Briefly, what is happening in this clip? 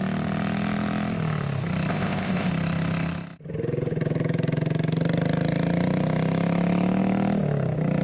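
Honda Grom's single-cylinder engine running through a nearly straight-piped exhaust (silencer removed, outlet only narrowed) while riding, the note rising and falling repeatedly with the throttle. A loud, poppy exhaust sound.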